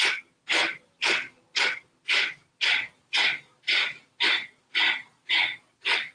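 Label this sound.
breathing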